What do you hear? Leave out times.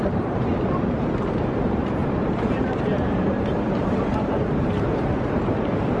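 Loud, steady din of a busy public place: indistinct voices mixed with traffic-like noise, with a few faint clicks.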